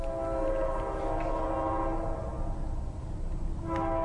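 Locomotive air horn sounding a chord in two long blasts. The first lasts about two and a half seconds; the second begins about three and a half seconds in and is still sounding at the end. A steady low rumble runs underneath.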